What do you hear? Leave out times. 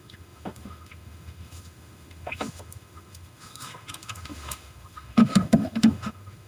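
Scattered knocks and clicks from hand-line fishing gear being worked in a wooden boat.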